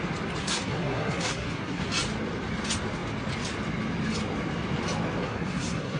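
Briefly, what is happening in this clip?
Freight train's steel-container wagons rolling slowly past over a steady rumble.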